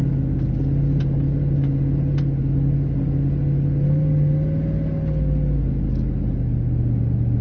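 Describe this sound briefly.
A 4x4 vehicle's engine running steadily at low speed on a dirt trail.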